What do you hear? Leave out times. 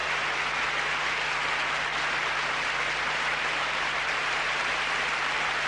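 Audience applauding steadily and evenly, with a low steady hum underneath.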